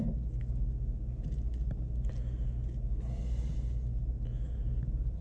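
A steady low rumble throughout, with faint scraping and rustling as a fillet knife works through burbot flesh toward the rib bones, the clearest scrape about three seconds in.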